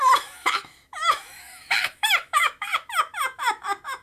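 A person laughing hard in high-pitched, quick bursts, with a short catch of breath about a second in, then a fast run of about four ha-ha pulses a second.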